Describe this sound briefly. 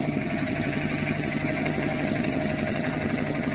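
An engine running steadily.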